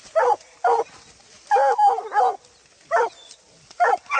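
Hunting dogs barking, about eight short excited barks, some coming in quick runs, at an iguana held up out of their reach.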